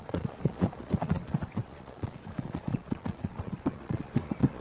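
Many overlapping hoofbeats of a zebra herd moving off across dry, dusty ground, an irregular patter of knocks with no steady rhythm.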